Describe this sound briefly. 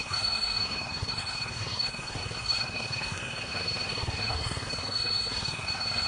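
John Deere tractor's diesel engine running steadily.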